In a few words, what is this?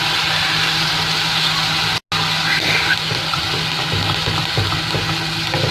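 frying food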